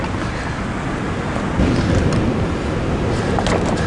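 Steady low rumble of wind and sea wash on a rocky shore, with a few light handling knocks near the end.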